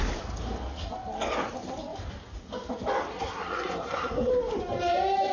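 Chickens clucking, a string of short calls that grows louder about four seconds in.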